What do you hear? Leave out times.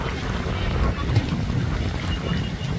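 Boat engines running at low speed as boats idle and pull in at a dock, a steady low rumble, with wind on the microphone and faint distant voices.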